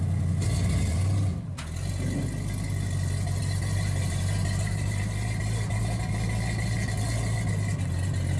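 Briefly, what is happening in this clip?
1950 Ford F-1 rat rod pickup's engine running at a low, steady idle as the truck pulls out and drives slowly off.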